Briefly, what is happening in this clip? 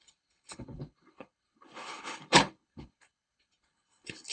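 Trading cards handled by hands in nitrile gloves: irregular rustling, sliding and scraping of card stock and wrapper.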